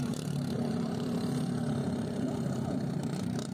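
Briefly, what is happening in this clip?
Small engines of outrigger race boats (bangcas) running loud and steady.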